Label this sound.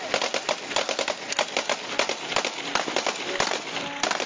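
rifle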